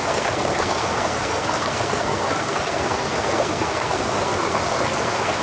Rottenwood Creek Trail, Atlanta, GA, USA - Small Stream
This is a small stream that flows under part of the Rottenwood Creek Trail and into the river. The recorder was placed to the side of the trail right next to the stream. You can hear the water flow right to left, as well as some people people walking on the right.
This audio was recorded with the unidirectional mics of the Tascam Dr-100mkiii. Minor EQ was done to improve clarity.
Georgia, United States of America, 1 October 2020, 15:57